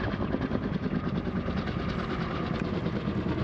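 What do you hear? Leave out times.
Firefighting helicopter flying overhead.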